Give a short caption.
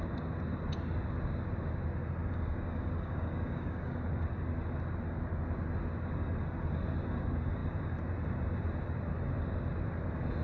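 Cabin noise of an Opel car driving along a road: a steady, loud engine and tyre rumble with a strong low hum.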